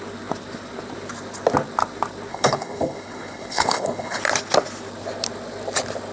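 Light, irregular clicks and taps of metal parts on a vintage Frister & Rossmann sewing machine being handled, with a cluster of clicks about one and a half seconds in and another about three and a half to four and a half seconds in.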